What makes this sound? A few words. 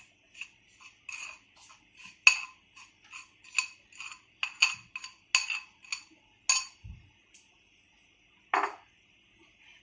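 spoon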